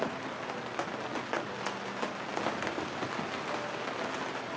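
Rain falling on a sailboat's cockpit enclosure: a steady hiss with frequent sharp hits of single drops.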